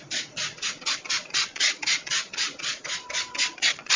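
Makeup setting spray (Ana Paula Marçal fixer) misted onto the face in rapid pumps of the spray bottle: a quick, even run of short hisses, about four a second.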